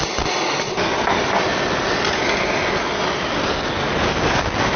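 Multiplaz plasma welding torch burning with a steady hiss, with a few faint ticks in the first couple of seconds.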